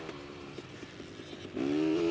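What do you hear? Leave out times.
Motocross bike engine held at high revs.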